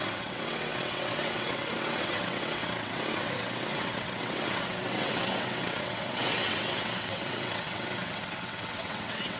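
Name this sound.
motorcycle engine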